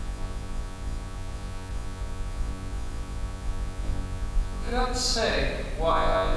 Düsseldorf, tanzhaus nrw, main stage, performance - düsseldorf, tanzhaus nrw, aufführung im grossen saal
tanzhaus nrw, at the main stage - sound of a dance performance
soundmap nrw: social ambiences/ listen to the people - in & outdoor nearfield recordings
24 January 2009